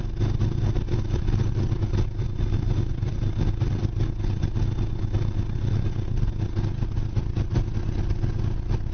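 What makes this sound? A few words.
aircraft engine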